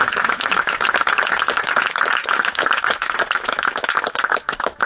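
Audience clapping: dense applause that dies away about five seconds in.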